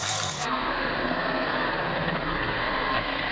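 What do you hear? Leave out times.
Dirt bike engines revving hard over rough ground, the pitch rising and falling with the throttle.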